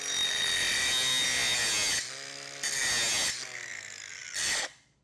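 Grinder tapering a tack weld on steel pipe: the motor runs with a steady whine and bites into the metal three times, one long pass of about two seconds and two shorter ones. It then switches off and winds down near the end.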